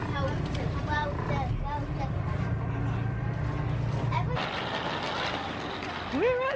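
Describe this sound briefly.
Low, steady rumble of a bus's engine and road noise heard from inside the moving bus.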